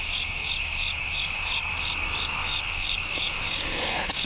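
Evening insect chorus: a steady high trill with a pulsing call repeating about three times a second over it.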